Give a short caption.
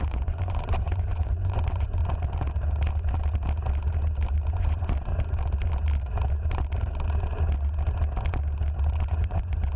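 Wind buffeting a handlebar-mounted action camera's microphone as a bike rolls down a dirt trail.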